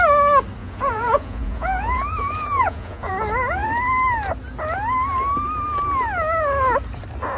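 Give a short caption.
Newborn puppies crying.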